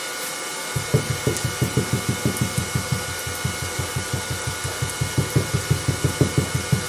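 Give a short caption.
Wooden hand rammer tamping green sand into a wooden moulding flask.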